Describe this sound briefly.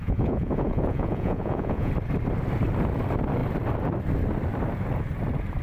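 Wind buffeting the microphone on a moving motorbike, with the motorbike's engine running underneath.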